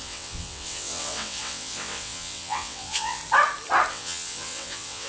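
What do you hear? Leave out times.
Sausages and a burger sizzling over hot coals on a charcoal barbecue grill, a steady hiss.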